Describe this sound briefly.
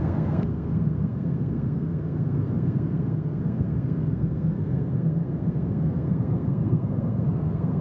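Steady cabin noise of a Boeing 777-200ER airliner in flight: a constant low rush of airflow and engine noise.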